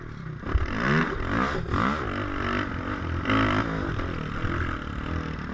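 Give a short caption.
Honda 450R four-stroke single-cylinder engine being ridden hard on a dirt motocross track, revving up and falling off again and again through the corners and straights. Heard from a helmet camera, with wind rush and clattering from the bumps.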